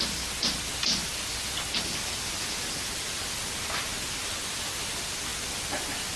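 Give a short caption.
Chalk striking and scraping on a blackboard as a word is written.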